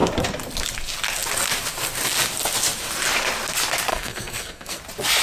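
Protective paper film being peeled off a freshly trimmed white Formica laminate panel, crinkling and tearing in an irregular run of crackles.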